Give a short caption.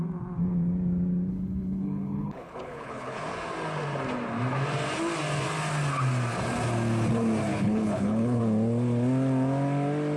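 BMW E36 sedan being driven hard through slides: its engine revs climb and fall again and again as the throttle is worked.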